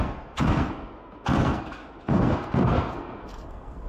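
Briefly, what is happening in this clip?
Wind noise on the microphone.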